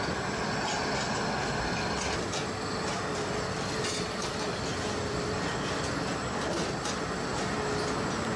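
Track laying machine running as it moves along the new rails: a steady mechanical rumble with a faint steady whine, and a few sharp clicks or knocks.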